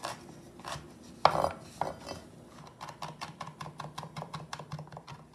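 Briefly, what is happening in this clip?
Chef's knife mincing rosemary on a wooden cutting board: a few separate chops.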